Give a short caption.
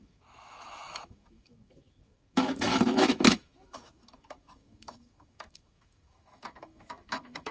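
Light metallic clicks and small rattles from a brass folding candle lantern being handled and its hinged panels closed.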